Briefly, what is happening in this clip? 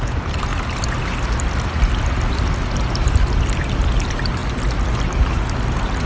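A mountain stream running steadily.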